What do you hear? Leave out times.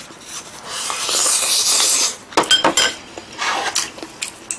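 Close-miked eating sounds.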